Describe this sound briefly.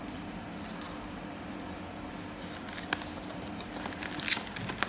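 Paper and packaging being handled: irregular rustling and crinkling of leaflets and box inserts, with scattered clicks and taps, over a faint steady hum.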